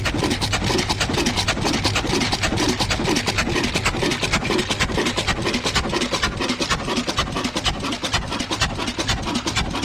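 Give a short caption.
Old stationary diesel engine running steadily on a tubewell, with a rapid, even beat that does not change.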